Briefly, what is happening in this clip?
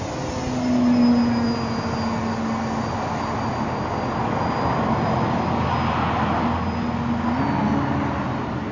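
Propeller engine of a small floatplane flying past.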